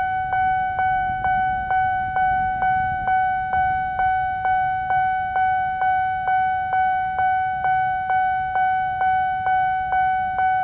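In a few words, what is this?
crossing bell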